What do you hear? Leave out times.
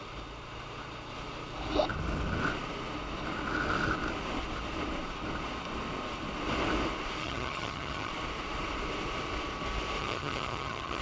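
A motorcycle riding through traffic: rushing wind and the bike's engine.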